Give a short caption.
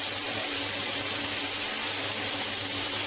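Steady, even hiss with a low hum underneath, from a clay pot of oysters and spring onions cooking over a gas burner.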